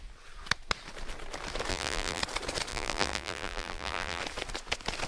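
Dry prairie grass and brush crackling and rustling as someone pushes through it on foot, a dense, irregular run of sharp snaps that thickens about a second in.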